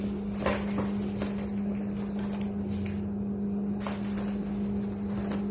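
A litter of puppies nursing from their mother and jostling: scattered small clicks and rustles, the sharpest just under half a second in, over a steady low hum.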